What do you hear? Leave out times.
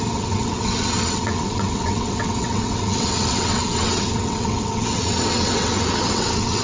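Airbrush spraying paint in passes.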